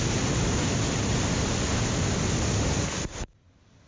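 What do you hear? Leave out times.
Waterfall crashing into its plunge pool at close range: a loud, steady rush of falling water.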